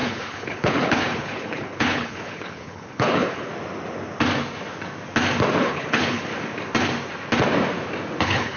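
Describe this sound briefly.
A Black Cat Color War 48-shot firework cake firing shot after shot.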